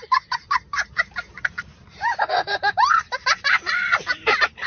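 A young boy laughing hard: a fast run of short, high-pitched laughs, then longer laughs that swoop up and down in pitch.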